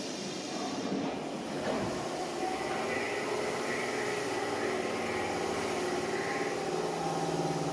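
Osaka Metro Sakaisuji Line subway train at the platform: an even rumble, joined from about two and a half seconds in by a steady electrical hum of several tones.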